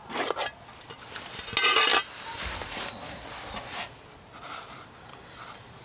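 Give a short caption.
Clinks, taps and knocks of camp tableware on a wooden slat table: a glass soju bottle and small metal cups being handled.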